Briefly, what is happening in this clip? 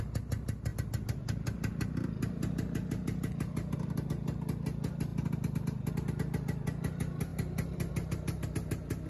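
1981 Yamaha V80's small two-stroke single-cylinder engine idling steadily, with a rapid, even exhaust beat.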